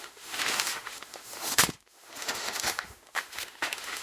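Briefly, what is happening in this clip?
Plastic packaging being handled: a torn-open plastic mail satchel, a plastic bag and bubble wrap rustling and crinkling in irregular bursts.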